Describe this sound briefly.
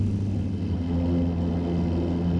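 Zenith 750 Cruzer light aircraft's Viking 130 engine and propeller, heard sped up to double speed.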